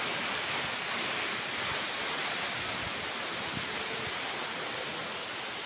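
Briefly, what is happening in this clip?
Steady rush of flowing water from a waterfall and rocky stream, even in level throughout.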